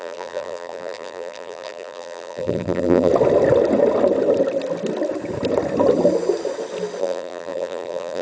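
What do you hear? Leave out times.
Scuba divers' regulator exhaust bubbles underwater.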